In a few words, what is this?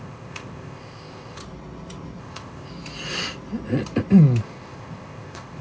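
clicks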